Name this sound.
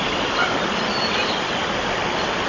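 goose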